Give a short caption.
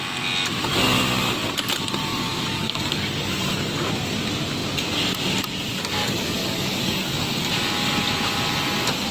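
Industrial single-needle sewing machine running in short bursts as a template is stitched, over a steady mechanical hum of workshop noise.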